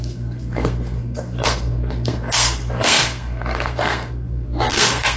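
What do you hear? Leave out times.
Thin plastic bags crinkling and rustling as they are pulled off a plastic food container and its lid is worked off, with several sharp crackles and snaps.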